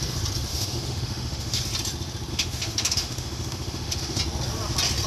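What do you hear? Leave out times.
An engine running steadily at idle, a low even drone, with irregular sharp clicks of metal tongs against the grill wire and steel tray of a charcoal grill.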